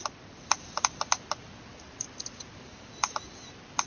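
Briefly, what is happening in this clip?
Computer keyboard keystrokes and clicks, faint and sparse, in short irregular runs with quiet gaps between.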